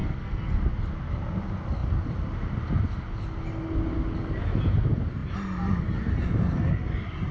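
Wind rushing over the onboard camera's microphone as the SlingShot reverse-bungee capsule swings on its cords, a steady low rumble.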